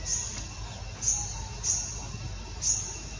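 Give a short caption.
Bird chirping.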